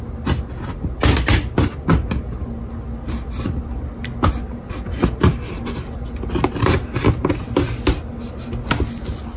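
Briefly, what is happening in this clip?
Pry tool working along the seam of an HP 15 laptop's bottom cover.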